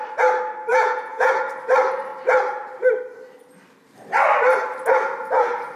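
A dog barking over and over, about two barks a second, pausing briefly a little past the middle and then starting again.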